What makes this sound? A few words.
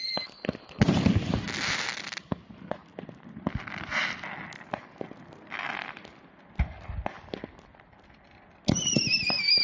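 fireworks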